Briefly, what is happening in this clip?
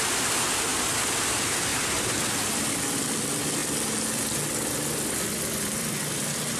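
Steady heavy rain hissing.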